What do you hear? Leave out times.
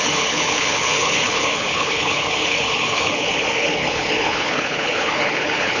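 Drill press running and boring holes into a wooden blank.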